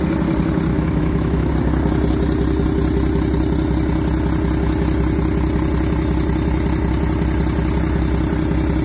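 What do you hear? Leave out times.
Mack MP7 10.8-litre turbocharged inline-six diesel engine idling steadily.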